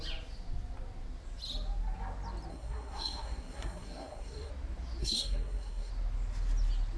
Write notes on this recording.
man working a hammer, trying to shatter wall of an old garage. he gives up after a few hits. a group of man talking behind the fence. (roland r-07)